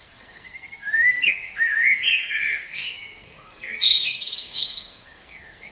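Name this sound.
bird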